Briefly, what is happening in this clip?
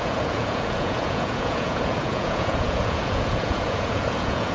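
Steady, even rushing of a river's flowing water, with no let-up or change.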